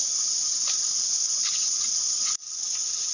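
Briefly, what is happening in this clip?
A loud, steady, high-pitched buzzing chorus of insects.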